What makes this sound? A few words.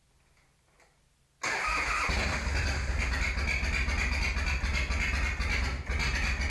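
motorcycle engine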